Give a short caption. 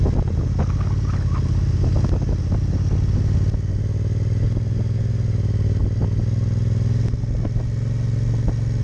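Yamaha Tracer 700's parallel-twin engine running at low, steady revs while riding slowly, heard from the bike itself.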